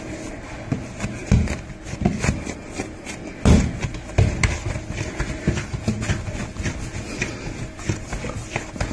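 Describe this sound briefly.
Hands kneading and rounding a ball of bread dough on a countertop: soft, irregular pats and thumps of dough and palms on the work surface.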